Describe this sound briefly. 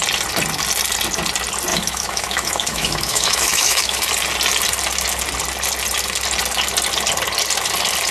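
Rice-paper spring rolls deep-frying in hot oil in an electric deep fryer: a steady, dense sizzle and crackle of bubbling oil.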